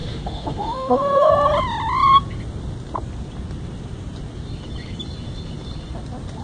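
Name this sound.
chicken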